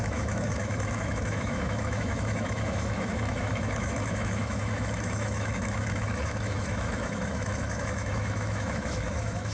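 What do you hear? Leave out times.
Top Fuel dragsters' supercharged nitromethane Hemi V8s idling loud and steady at the starting line after their burnouts.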